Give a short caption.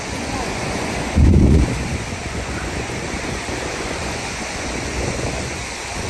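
Steady outdoor wash of small sea waves and wind on a beach.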